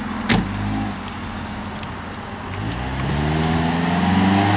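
Mitsubishi Eclipse's engine revving as the car accelerates, its pitch climbing steadily through the second half. A single sharp crack about half a second in.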